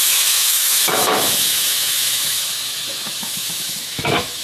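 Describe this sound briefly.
Sliced steak and vegetables sizzling in a hot pan on the stove.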